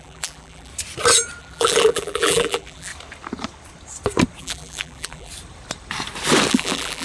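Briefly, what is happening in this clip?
Parts of a Jetboil Flash camp stove being taken apart and handled: irregular clicks, clinks and rattles of the metal and plastic burner, cup and canister.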